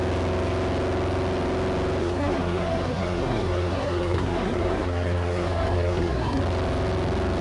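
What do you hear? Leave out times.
Fishing boat's inboard engine running steadily under way, heard very loud and close from on deck, with a constant hum and a rushing hiss over it.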